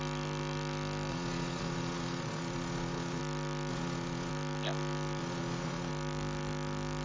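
Steady electrical mains hum with many overtones, unchanging throughout, and a faint tick about four and a half seconds in.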